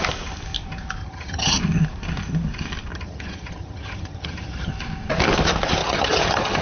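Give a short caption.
Brown paper microwave-popcorn bag rustling and crinkling.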